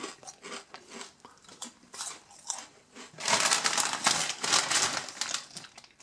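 Potato crisps crunching as they are chewed, faint and scattered, then a Lorenz Crunchips foil crisp packet crinkling loudly as it is picked up and opened, from about three seconds in, with a brief pause before a second burst of crinkling near the end.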